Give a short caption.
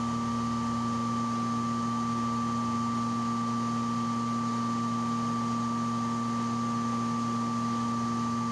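Vacuum-forming machine running: a steady machine hum with a constant high-pitched whine that does not change.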